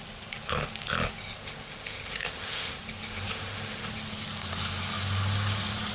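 Two dull knocks close together about half a second in, a lighter click a little later, then soft low rustling as the camera and bedding are handled.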